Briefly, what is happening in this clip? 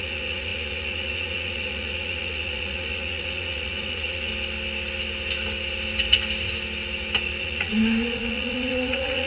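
Diesel engine of an Autocar garbage truck with a Leach rear-loader body running steadily, with its hydraulic packer system.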